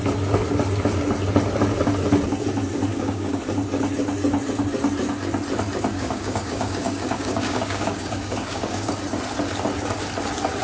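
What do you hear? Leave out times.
Meat grinder running with a steady hum, over many small wet crackles as a soft mixture is forced out through the grinder plate.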